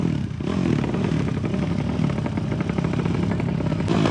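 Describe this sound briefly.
Racing motorcycle engines at high revs under hard acceleration, loud, the pitch rising and falling as the bikes run.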